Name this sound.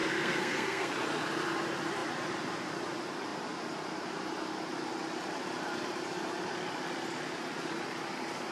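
ambient noise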